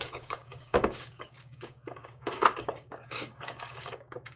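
Hands opening a cardboard trading-card hobby box and pulling out its foil-wrapped packs: irregular rustling, crinkling and scraping of cardboard and foil, with a sharp knock about a second in and another shortly before the middle.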